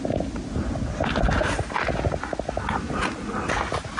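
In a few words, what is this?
handling noise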